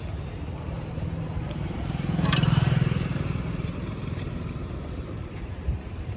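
Steady low hum of road traffic, swelling as a motor vehicle passes close, loudest about two and a half seconds in, with a sharp click near the end.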